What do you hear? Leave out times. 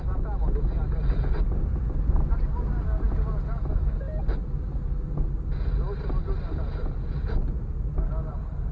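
Car driving slowly over a rough, broken concrete road, heard from inside the cabin: a steady low engine and tyre rumble with occasional knocks from bumps.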